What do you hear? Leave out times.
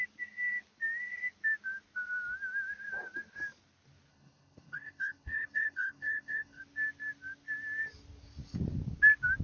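A person whistling a slow tune.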